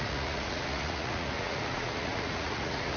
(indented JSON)
{
  "title": "El Barri Gòtic, Barcelona, Spain - stairwell thunder",
  "date": "2003-09-16 20:27:00",
  "description": "rain and thunder echoing in stairwell.",
  "latitude": "41.38",
  "longitude": "2.18",
  "altitude": "30",
  "timezone": "Europe/Madrid"
}